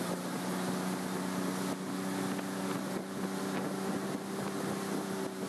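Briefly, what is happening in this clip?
Tow boat's engine accelerating hard from low speed.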